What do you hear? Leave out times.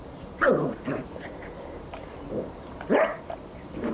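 Border collie puppies barking and yipping.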